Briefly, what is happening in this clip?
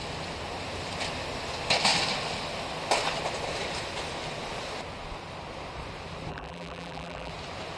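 Steady roar of tropical-storm wind.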